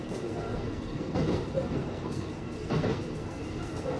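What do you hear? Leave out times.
E257 series electric train running, heard from inside the front car.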